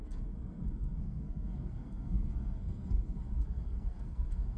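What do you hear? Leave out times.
Lexus GS350's 3.5-litre V6 with a new axle-back exhaust, heard from inside the cabin on the move.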